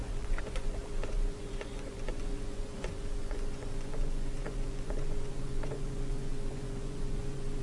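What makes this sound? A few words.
trolling motor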